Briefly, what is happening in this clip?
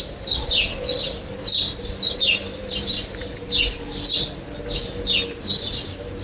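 Small songbirds chirping.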